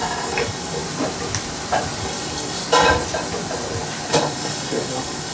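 Hot frying pan sizzling steadily, with a few sharp clinks of a cooking utensil, the loudest about two and a half seconds in.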